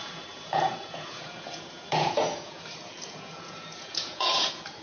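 A few short clinks and knocks of a ceramic plate against a ceramic bowl as yogurt-marinated chicken pieces are slid off the plate into the bowl, coming a second or two apart.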